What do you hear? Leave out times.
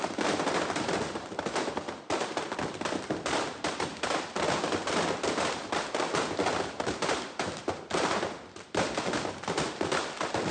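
Firecrackers packed inside a burning Ravan effigy exploding.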